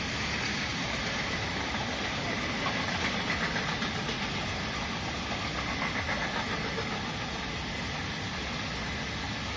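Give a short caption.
ICF passenger coaches of an Indian Railways express train running past close by at speed.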